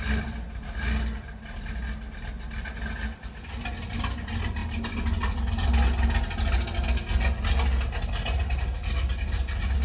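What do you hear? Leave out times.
Chevrolet Camaro Z28's V8 engine being started.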